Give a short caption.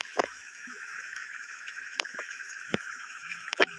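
Steady high hiss of creekside ambience, with scattered sharp knocks of footsteps on creek stones at uneven intervals.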